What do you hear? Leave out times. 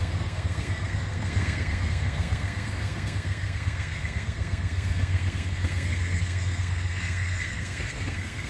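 Freight train with diesel locomotives passing close by: a deep, steady engine rumble that swells as the locomotives go past.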